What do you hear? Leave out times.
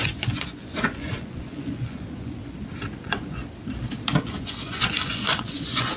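Origami paper being folded and creased by hand: irregular bursts of paper rustling, with a few sharp clicks as folds are pressed flat.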